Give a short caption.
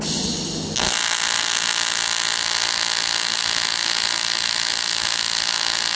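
TIG welding arc on aluminium buzzing steadily with a hum of many fixed tones.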